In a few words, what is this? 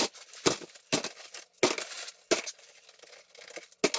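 jackhammer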